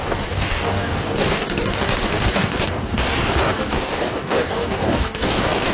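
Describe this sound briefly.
Sustained battle gunfire.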